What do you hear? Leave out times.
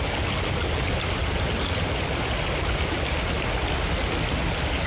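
Steady rushing outdoor background noise with a low rumble, level throughout.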